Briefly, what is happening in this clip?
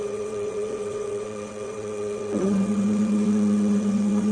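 Workbee CNC router's stepper motors humming with a steady pitched tone as the gantry moves a marker over paper.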